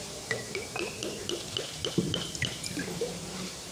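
A quick run of light metallic clinks from altar vessels being handled: about nine short ringing clinks over two seconds, roughly four a second, the loudest just past the middle.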